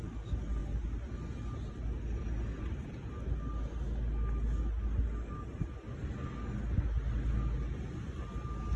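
A vehicle's reversing alarm beeping steadily, a little over once a second, over a heavy low rumble of wind on the microphone.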